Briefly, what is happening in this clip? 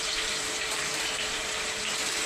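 Steady hiss of food frying in a pot on a gas stove, with occasional scrapes and taps of a stirring utensil against the pot.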